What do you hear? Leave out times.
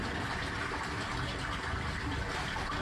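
Steady rushing of water into or over the fishing pond, with faint distant voices.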